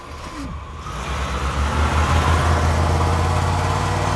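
A car engine rumbling as the vehicle pulls away. The low engine sound and road noise build up over about a second and a half, then hold steady.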